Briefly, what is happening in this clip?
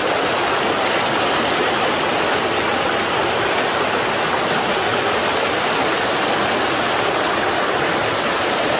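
Shallow, rocky forest stream rushing over and around boulders: a steady, unbroken rush of running water.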